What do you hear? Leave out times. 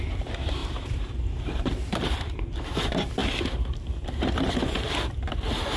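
Boxed die-cast models being handled on a shelf: light clicks and crinkles of plastic-windowed cardboard packaging.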